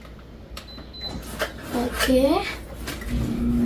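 Soft household knocks and rustles, then a short wordless vocal sound that slides up and down in pitch about halfway through. A steady low hum starts near the end.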